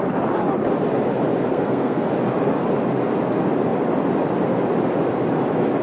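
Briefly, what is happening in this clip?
Steady rushing of wind across the camcorder microphone on a moving ship's deck, mixed with the wash of the sea.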